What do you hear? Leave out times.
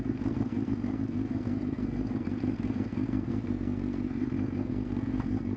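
Motorcycle engine running under way, heard up close from a camera fixed to the bike.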